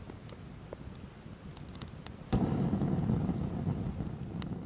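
Wood campfire crackling, with scattered sharp pops. Halfway through, a louder low rumbling noise comes in and slowly fades.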